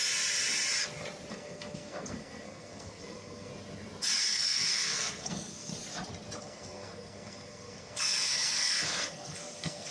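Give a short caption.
Automatic facial tissue film bundling machine running through its packing cycle.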